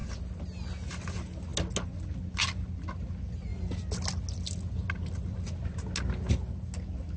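A knife working fish on a plastic cutting board: soft scraping with three sharp knocks of the blade against the board, about one and a half, two and six seconds in, over a steady low background rumble.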